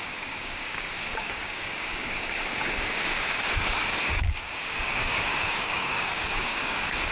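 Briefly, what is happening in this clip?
Whitewater rapids rushing steadily and loudly around a kayak in high spring flow, heard close up with water splashing on the camera.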